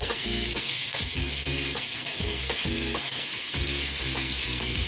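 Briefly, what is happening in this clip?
Carrot slices and garlic frying in melted butter in an aluminium pan: a steady sizzle.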